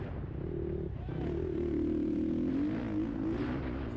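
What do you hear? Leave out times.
KTM 350 XC-F dirt bike's single-cylinder four-stroke engine, revving up and down over and over as the bike is ridden through the gears, heard from the rider's helmet.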